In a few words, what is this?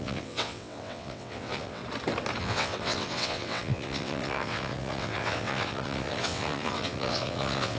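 shopping basket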